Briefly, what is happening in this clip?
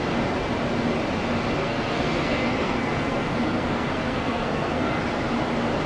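Airbus A321 jet engines at takeoff power during the takeoff roll: a steady rushing noise with a low steady hum and a faint high tone.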